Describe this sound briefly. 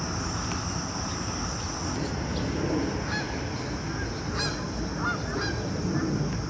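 Outdoor lakeside ambience: distant honking waterfowl over a low rumble of wind on the microphone.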